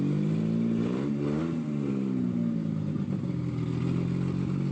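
Car engine running, blipped once about one and a half seconds in, its pitch rising and falling, then settling to a steady idle.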